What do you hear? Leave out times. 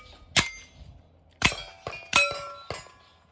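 Heckler & Koch MP5 9mm short-barreled rifle firing in short strings, each shot answered by the ringing clang of a steel target being hit.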